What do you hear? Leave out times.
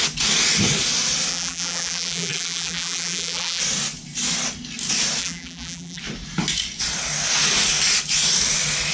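Aerosol can of black spray paint hissing as a final coat goes onto a plastic mudguard. The spray runs in long passes cut by many brief stops as the nozzle is let go.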